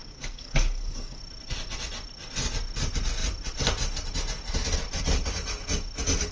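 Utility knife blade scoring the paper face of drywall: a steady run of short, scratchy scraping strokes, with a sharper click about half a second in.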